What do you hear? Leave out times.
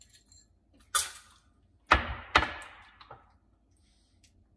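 Scattered clinks and scrapes of a metal spoon against a bowl as soaked nuts and grains are spooned out, with a few short splashes of water.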